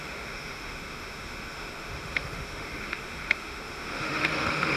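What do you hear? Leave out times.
Jet ski engine driving a Flyboard.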